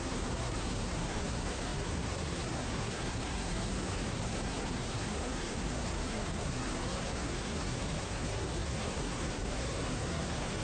Sound effects > Other
Relatively quiet room atmosphere. The Zoom H2essential recorder was used to record this sound.